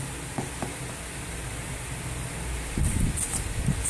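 A cardboard box being handled and its seal worked open: a few light taps in the first second, then a burst of scraping and rustling near the end, over a low steady hum.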